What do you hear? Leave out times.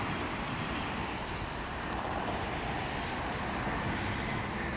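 Steady street traffic noise: a low rumble and hiss of road vehicles passing a busy junction.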